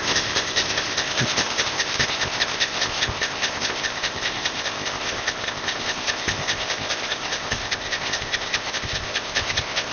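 Heavy rain pouring down: a steady, dense hiss of drops, with a few soft low thumps.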